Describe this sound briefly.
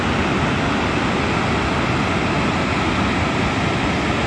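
Glacial lake outburst flood: muddy floodwater rushing down a rocky gully, a loud, steady rushing noise that does not let up.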